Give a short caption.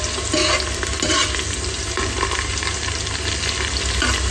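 Chopped onions sizzling in hot oil with whole spices in a pressure cooker pot, stirred with a metal spoon that scrapes and taps against the pot a number of times.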